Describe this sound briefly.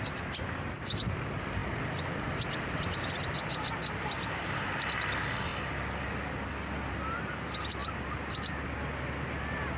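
Barn swallows, fledglings and adults on a wire, calling in quick series of short, high chirps.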